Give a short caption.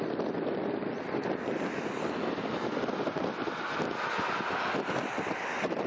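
Wind buffeting the microphone of a camera moving along a highway, over road and traffic noise.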